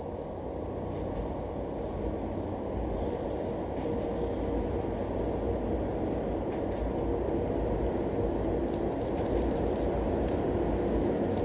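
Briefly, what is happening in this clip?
A steady, high insect trill over a low, even noise that slowly grows louder: the JNR Class DE10 diesel-hydraulic locomotive and its coaches drawing nearer from a distance.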